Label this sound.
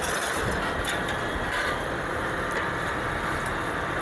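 metal skewers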